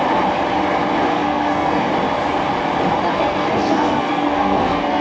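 Inside a JR East E231-series motor car running at speed: a steady hum of constant pitch from the Hitachi IGBT-VVVF inverter and MT73 traction motors over the continuous rumble of wheels on rail.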